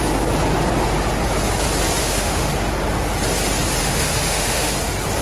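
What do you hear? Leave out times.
WashTec rollover car wash gantry at work: rotating wash brushes sweeping over a car body and water spray jets hitting it, making a steady rushing, splashing noise that slowly swells and eases.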